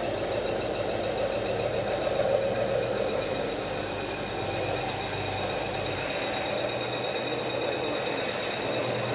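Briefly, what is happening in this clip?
Pharmaceutical lump crusher running: a steady motor-driven machine noise with a constant high whine over a low hum.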